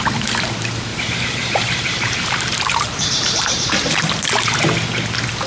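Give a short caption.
Small splashes and plops at a pond's surface as trout rise to take feed pellets.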